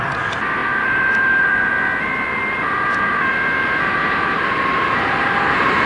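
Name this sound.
siren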